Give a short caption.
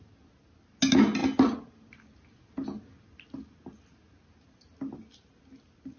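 Close-miked eating sounds: fingers squishing and mixing rice with chicken in gravy on a plate, and chewing, heard as many short scattered clicks and wet noises.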